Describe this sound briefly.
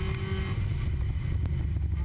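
On-board sound of a Mazda Miata race car's four-cylinder engine pulling hard. Its pitch climbs through each gear and drops at each upshift.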